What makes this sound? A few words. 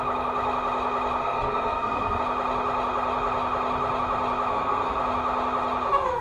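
drone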